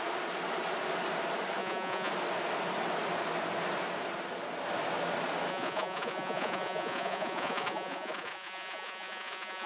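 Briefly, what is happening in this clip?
Steady loud rush of water churned by a moving boat, with wind buffeting the microphone.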